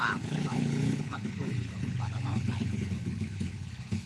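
A motor vehicle engine running steadily in the background, with short bits of low, indistinct speech over it.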